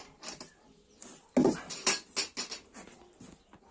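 Plastic feed buckets and their lids knocking and scraping as they are handled, a quick run of clatters that is loudest in the middle.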